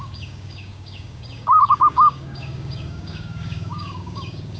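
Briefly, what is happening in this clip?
Female zebra dove calling.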